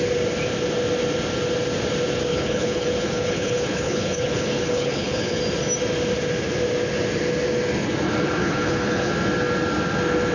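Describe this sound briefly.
VL80 electric locomotive standing with its auxiliary machinery running: a steady, loud hum with a held mid-pitched tone.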